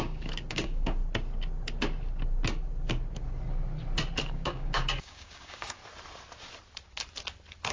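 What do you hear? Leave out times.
A long run of irregular sharp clicks and taps.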